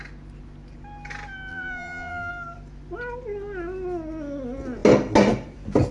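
A cat meowing twice: a long, level, slightly falling meow, then a second meow that drops and wavers in pitch. Near the end come a few sharp knocks, louder than the meows.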